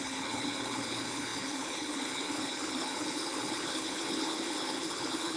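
Electric blender running steadily, whipping a soy lecithin mixture into a foam.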